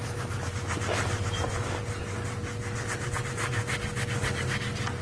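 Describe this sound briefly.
HandsOn rubber-nubbed grooming gloves rubbing over a horse's forehead and face: a run of faint, quick brushing strokes.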